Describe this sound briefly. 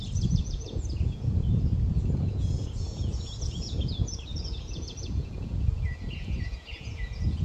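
Eurasian skylarks singing: long, near-continuous runs of rapid high warbling and trilling.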